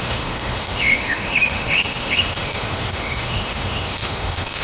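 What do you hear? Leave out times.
Steady high-pitched insect chorus of crickets.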